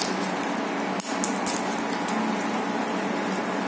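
Cumin seeds and broken dried red chillies frying in hot oil in a pan, a steady sizzle with a few small crackles, over a steady background hum.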